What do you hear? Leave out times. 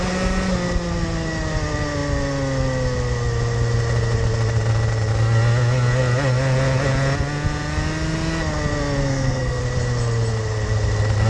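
Rotax Max Junior 125cc two-stroke kart engine heard onboard, its revs climbing on the straights and falling into the corners several times.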